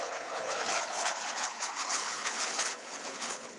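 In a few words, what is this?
jet engine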